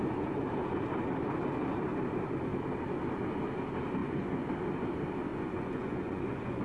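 Steam train running along the line, heard as a steady rumble without distinct exhaust beats.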